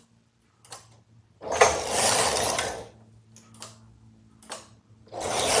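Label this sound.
knitting machine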